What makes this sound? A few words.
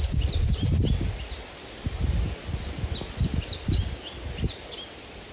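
bird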